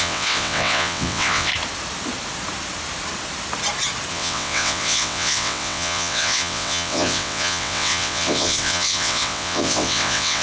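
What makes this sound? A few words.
whisk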